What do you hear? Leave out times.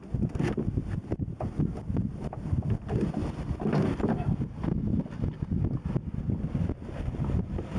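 Low wind rumble on the microphone with irregular knocks and rubbing, and a few faint snatches of voice.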